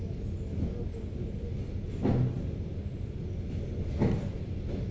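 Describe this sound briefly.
ED4MK electric multiple unit running, heard from inside the passenger car: a steady low rumble of wheels on rails. A few sharp knocks stand out.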